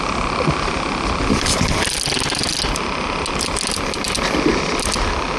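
Fishing reel being cranked in short spurts, giving a fast mechanical clicking: one dense run of about a second, then a few scattered clicks.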